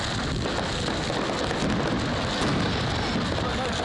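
Steady, dense crackling hiss from a large bonfire and a fireworks display, with no distinct bangs.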